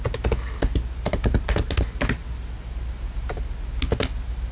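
Typing on a computer keyboard: a quick run of keystrokes over about two seconds, then a few separate key presses near the end, as a short terminal command is entered.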